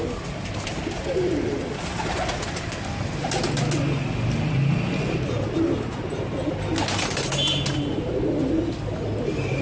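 Domestic pigeons cooing softly and repeatedly in a loft cage, with a few short clicks about a third and two-thirds of the way in.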